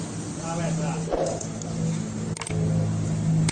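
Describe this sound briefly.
Potato fries frying in oil in a stainless-steel deep fryer as tongs stir them.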